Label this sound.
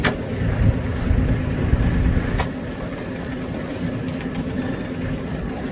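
boat engine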